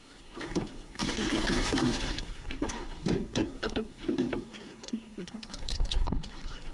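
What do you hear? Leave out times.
Knocks and clatter of gear being handled in a metal fishing boat.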